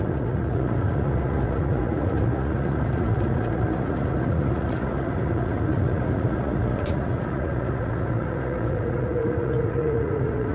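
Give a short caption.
Cockpit noise of a Bombardier Challenger 350 on its landing rollout.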